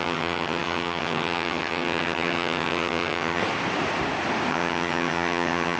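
Swollen river in flood rushing steadily, a constant even roar of fast-moving water.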